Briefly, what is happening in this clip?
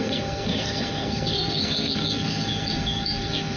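Small birds chirping in a dense, continuous run of short high notes, over a faint steady hum.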